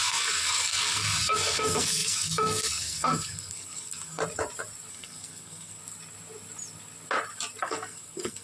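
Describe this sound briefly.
Masala frying and sizzling in oil in a pot just after turmeric is added, with a spoon stirring and knocking against the pot.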